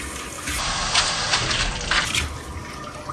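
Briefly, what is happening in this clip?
Water running steadily from a bidet tap into the ceramic bowl.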